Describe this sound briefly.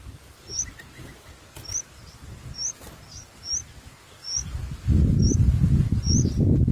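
Bulbul nestlings begging.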